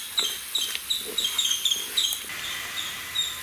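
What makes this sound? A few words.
bird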